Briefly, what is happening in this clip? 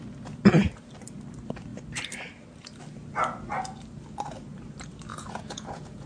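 A person chewing and crunching M&M's candies, with many small clicks scattered throughout.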